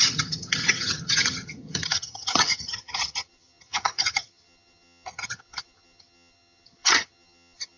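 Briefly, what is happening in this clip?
Thin cardboard being handled: a paper sleeve slides and scrapes over a folded card deck box.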